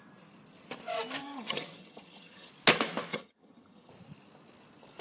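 BMX bike clattering hard on paving, one loud impact about three seconds in. About a second in there is a short shout.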